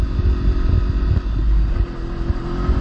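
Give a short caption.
Kawasaki Versys-X 300 parallel-twin engine running while riding, with heavy wind rumble on the microphone.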